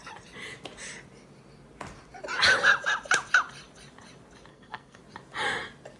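A person laughing in bursts, with a few sharp slaps of a hand patting a cat's rump.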